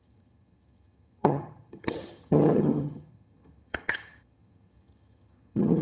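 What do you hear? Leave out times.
Spice jars being handled: plastic flip-top caps clicking open and shut, and dried herbs shaken out into a small ceramic bowl in several short rattling bursts.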